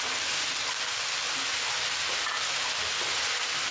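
Chopped mixed vegetables (cauliflower, green beans, carrot) sizzling in hot oil in a frying pan, a steady hiss, with a wooden spatula stirring them near the end.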